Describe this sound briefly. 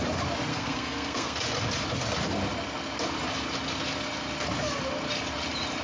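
Mack garbage truck with a McNeilus automated side-loader body emptying wheeled carts: the diesel engine runs steadily while the hydraulic arm lifts and dumps the carts.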